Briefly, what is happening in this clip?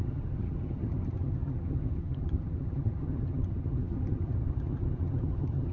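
Steady engine and road rumble of a Dacia car being driven, heard from inside the cabin.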